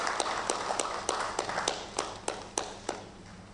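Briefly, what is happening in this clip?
Audience applauding.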